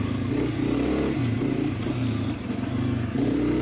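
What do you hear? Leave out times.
Honda CRF250F dirt bike's four-stroke single-cylinder engine running on the trail, pitch rising and falling with the throttle.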